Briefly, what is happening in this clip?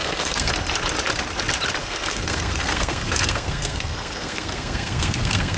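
Bicycle rolling fast down a gravel dirt road: the tyres crunch over loose stones and the bike rattles in many small clicks, while wind buffets the microphone.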